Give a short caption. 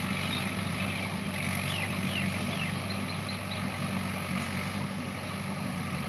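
Mahindra tractor's diesel engine running steadily under load while pulling a high-speed cultivator, heard from a distance and slowly fading as it moves away. A few short high bird chirps come through.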